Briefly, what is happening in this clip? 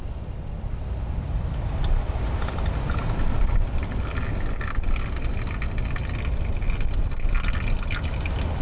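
Tea being made by hand: liquid poured in short spells from a glass teapot into a metal mug, with light clinks of glass. A steady low rumble lies underneath.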